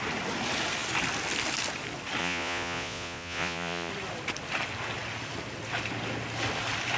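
Steady wind noise on the microphone over a broad river, with the rush of moving water and a few brief irregular sharper sounds.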